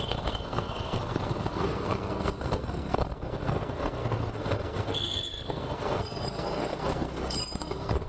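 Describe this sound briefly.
TVS Jupiter scooter ridden through city traffic, heard from a helmet-mounted camera mic: a steady rumble of engine, road and wind.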